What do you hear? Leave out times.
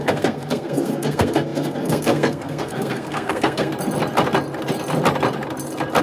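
Workshop machinery clattering: flywheel-driven mechanical power presses stamping steel oil filter parts.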